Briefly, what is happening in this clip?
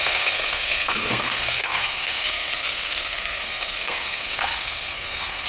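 Sliced red onions sizzling in hot oil in an aluminium pot on a gas stove.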